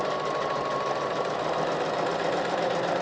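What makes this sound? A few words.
sewing machine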